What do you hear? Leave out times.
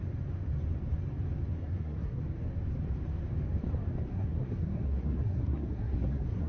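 Steady low rumble of a small boat under way on a lake, with wind buffeting the microphone.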